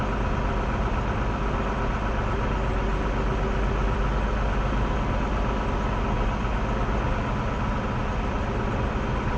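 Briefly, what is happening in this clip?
Train running slowly along the track: a steady low rumble with a constant hum from the train's drive and equipment.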